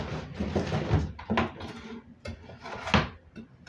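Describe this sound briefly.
A plastic bag rustling as chicken breasts are handled.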